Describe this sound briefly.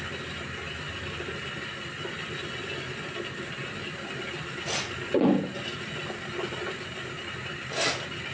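Scattered knocks and clinks of kitchen pots, lids and plates being handled, over a steady background hiss.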